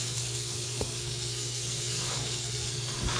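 Asparagus sizzling softly in a skillet on a portable gas burner, over a steady low hum. Near the end the sound swells briefly as the skillet is lifted off the burner.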